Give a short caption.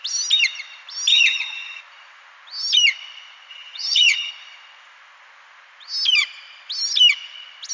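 Bald eagle calling: short, high, thin piping notes that sweep downward. Some come singly and others in quick runs of four to six, over a faint steady hiss.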